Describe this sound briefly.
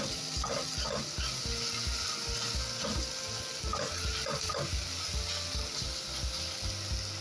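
Minced garlic sizzling in a tablespoon of olive oil in a stainless steel pot, stirred with a silicone spatula.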